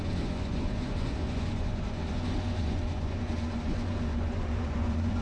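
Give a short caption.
Motorcycle engine running steadily while riding, with a steady rumble of wind and road noise on the helmet-mounted microphone.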